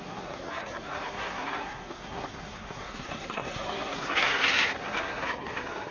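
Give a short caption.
Wind rushing over the microphone of a moving vehicle.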